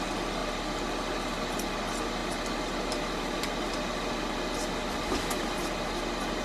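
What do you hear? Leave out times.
Steady room hum with a low mains-like tone, and a few faint snips of scissors cutting through the jersey-knit straps of a sports bra.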